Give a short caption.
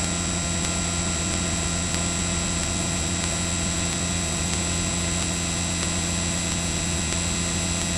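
Helicopter's steady engine and rotor drone with constant high whining tones, faint.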